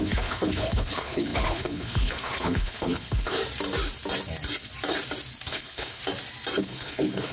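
Garlic, ginger and onion sizzling in hot oil in a wok, stirred with a spatula that clicks and scrapes against the pan.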